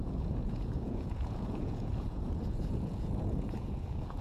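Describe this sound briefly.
Wind buffeting the camera microphone over the rumble of a mountain bike rolling down a rough double-track trail.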